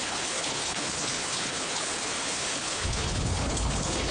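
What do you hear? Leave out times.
Steady rain falling, with many individual drops ticking sharply.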